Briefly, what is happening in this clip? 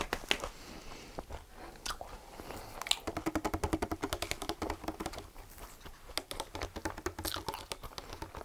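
A person biting and chewing a slice of pizza close to the microphone.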